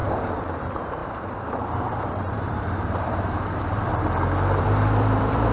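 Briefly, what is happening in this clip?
Gas EZGO golf cart engine running under load as the cart is driven, its pitch rising and falling several times as it speeds up and eases off.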